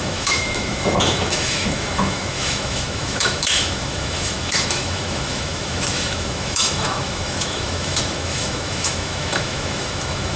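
Scattered small clicks and taps from a person signing, hands meeting each other and her top, over a steady low hum.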